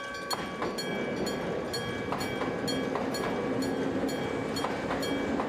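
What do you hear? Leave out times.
Electric-bell (denshō-type) railway crossing warning bell.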